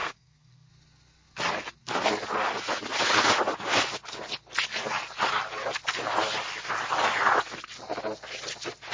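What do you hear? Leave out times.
Shovel scraping and digging packed dirt off a buried concrete sidewalk, with many quick, irregular strokes.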